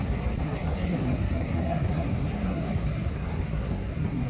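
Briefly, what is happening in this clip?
DART light-rail train passing close by.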